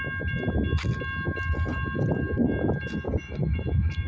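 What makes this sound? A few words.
crossing bell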